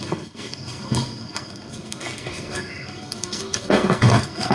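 Steel bench-vise parts and hand tools clinking and knocking against each other and the workbench: a few light clicks, then a burst of several sharp metal clanks about four seconds in as a screwdriver is set to a jaw plate.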